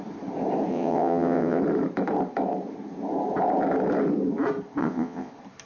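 Spectral Doppler audio from an ultrasound scanner: the rushing noise of blood flow sampled in a vascular mass, loud and coming in two long surges, then weakening near the end, with a few short clicks.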